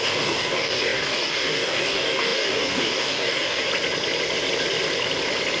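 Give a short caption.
Chicken pieces frying in oil in a steel pot, a steady crackling sizzle.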